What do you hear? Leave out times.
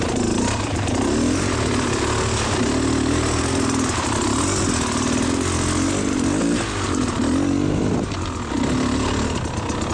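Beta Xtrainer two-stroke dirt bike engine on the move, its pitch rising and falling over and over as the throttle is opened and closed.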